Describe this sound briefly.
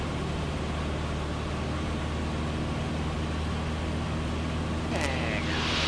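A Cessna 150's four-cylinder Continental O-200 engine drones steadily in the cockpit in flight, with a constant rush of air.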